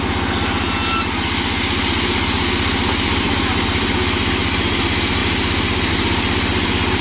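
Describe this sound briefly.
A large vertical band saw running steadily as its blade rips teak boards lengthwise: constant motor hum under the hiss of the blade cutting the wood.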